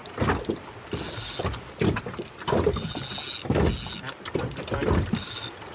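Fishing reel whirring in three short bursts a couple of seconds apart while a hard-fighting kahawai is played on the rod, with dull knocks in the boat in between.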